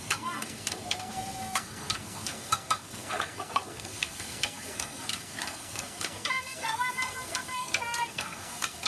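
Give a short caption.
Two metal spatulas scraping and clattering against a large flat wok over a steady sizzle, as cubes of radish cake and bean sprouts are stir-fried.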